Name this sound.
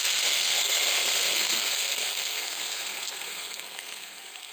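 frying food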